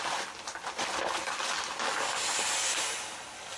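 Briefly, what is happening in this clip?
Small inflatable vinyl dog being squeezed and folded by hand as it is deflated.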